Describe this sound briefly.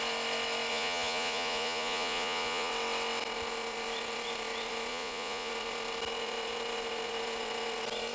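Airbrush compressor running.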